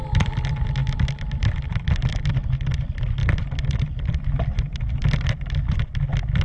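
Heavy wind buffeting on a camera microphone during a mountain-bike ride, with many quick rattles and clacks of the bike running over a rough trail surface.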